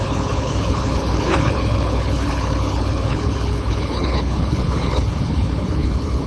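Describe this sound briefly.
Engine running steadily with a low rumble, with a few faint clicks over it.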